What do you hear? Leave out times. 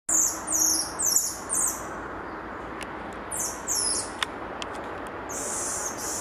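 Golden lion tamarin giving high-pitched calls: quick runs of short falling whistles.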